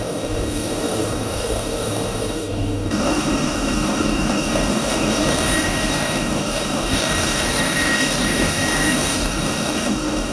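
Combination belt and disc sander running as a block of ash is sanded on the belt. About three seconds in, this gives way to a small bandsaw running and cutting a thin strip of laminated ash, with a faint thin whine in the middle of the cut. The sound cuts off abruptly just before the end.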